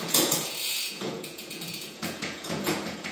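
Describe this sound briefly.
Bicycle drivetrain turned by hand.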